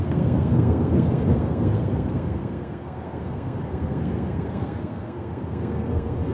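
A deep, steady rumble, most of its weight in the low end, swelling gently a couple of times.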